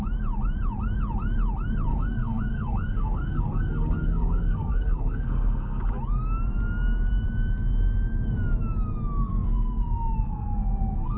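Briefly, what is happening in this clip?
Emergency response car's siren heard from inside the car over road and engine noise.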